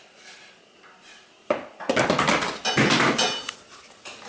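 A plastic sippy cup knocking and clattering on a hardwood floor: a sharp knock about two seconds in, then a couple of seconds of clatter and handling noise as it is picked up.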